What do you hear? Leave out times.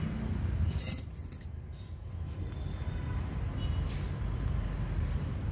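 Steady low rumble of street traffic with scattered light clinks of metal spoons and utensils against steel containers as toppings are added to a snack plate.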